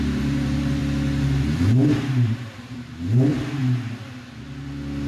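2020 Jeep Gladiator's 3.6-litre V6 idling through an aftermarket Borla twin-tip exhaust. It is blipped twice, about two seconds in and again about a second later, each rev rising and falling back to idle.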